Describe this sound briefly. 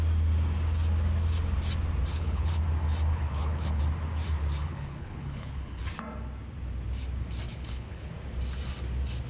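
Aerosol can of white lithium grease spraying in many short squirts, quick in succession, over a loud low steady hum.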